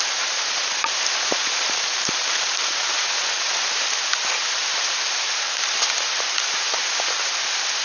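Water dripping onto snow: a steady hiss with scattered small drip ticks and one louder sharp click about a second in.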